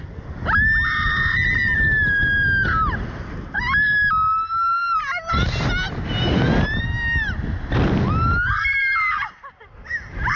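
Two young women screaming as a slingshot ride flings them into the air: a run of long, high-pitched screams, one after another, with a brief lull about nine seconds in. Wind rushes over the microphone underneath.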